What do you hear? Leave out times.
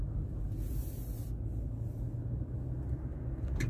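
Steady low rumble of a car's engine and tyres heard from inside the cabin while driving.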